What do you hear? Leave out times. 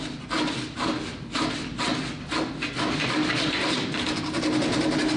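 Pen nib scratching across heavy paper in runs of quick, short strokes with brief pauses, as a drawing is sketched.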